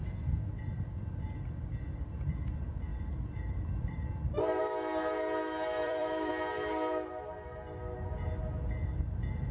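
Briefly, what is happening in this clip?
Locomotive air horn sounding four blasts.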